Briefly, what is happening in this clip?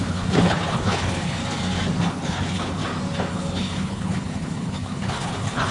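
Hydraulic excavator's diesel engine running steadily, with several short clanks and crunches scattered through as it works a pile of demolition debris.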